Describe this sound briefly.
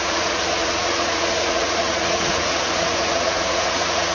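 Marine travel lift running steadily as it hoists a boat out of the water.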